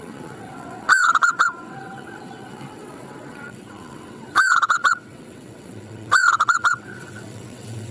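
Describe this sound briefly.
Zebra dove (perkutut) calling.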